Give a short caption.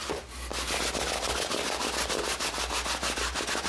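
A cloth pad made from a t-shirt rubbed fast back and forth over a leather jacket, working shoe polish into the leather.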